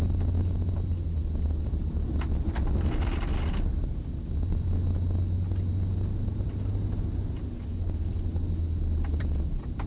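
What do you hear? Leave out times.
Road noise inside a car driving on a gravel road: a steady low rumble of engine and tyres.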